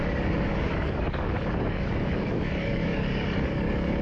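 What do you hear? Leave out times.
Motorcycle engine running under way.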